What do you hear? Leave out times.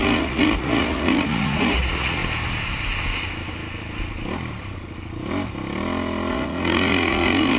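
A 450-class four-stroke single-cylinder sport quad engine revving hard on a motocross track, its pitch climbing and dropping over and over as the throttle opens and closes through the jumps.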